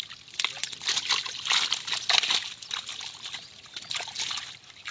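Water splashing and dripping in a net crowded with live small fish as hands pick through them: many short, irregular wet splashes.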